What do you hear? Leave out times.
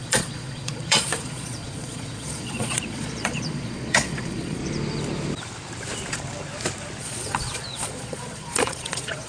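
Machete chopping bamboo poles.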